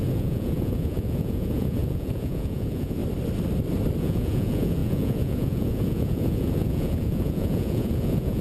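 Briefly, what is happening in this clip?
Wind rushing over a camera microphone mounted on a hang glider in flight: a steady, low rush with no breaks.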